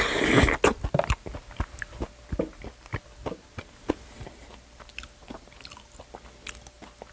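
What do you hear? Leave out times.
Close-up chewing of crispy fried chicken with skin, with many short wet mouth clicks and crunches.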